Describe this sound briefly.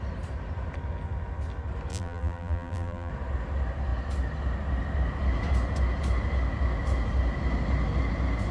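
A pair of GE AC44i diesel locomotives hauling a double-stack container train pass close by, their engines making a heavy steady rumble, with steel wheels clicking over the rails.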